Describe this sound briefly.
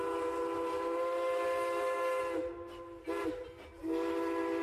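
Steam locomotive whistle blowing long blasts, several tones sounding at once.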